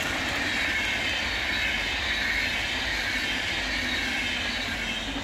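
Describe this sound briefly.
A VR double-deck InterCity electric train passing at speed.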